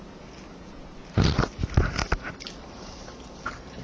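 A brief rustling burst, then a single sharp knock about two seconds in, followed by a few fainter clicks.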